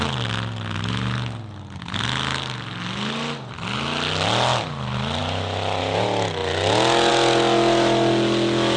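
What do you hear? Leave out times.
Formula offroad competition car's engine revving hard, its pitch repeatedly climbing and dropping with several brief cuts as the throttle is worked.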